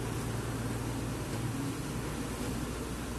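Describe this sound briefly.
Bus engine running with a steady low drone, heard from inside the cabin under a constant hiss of rain and wet-road tyre noise.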